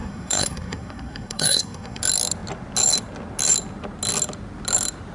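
Ratchet wrench clicking in short bursts, about one and a half a second, as the trim's mounting bolts are tightened down.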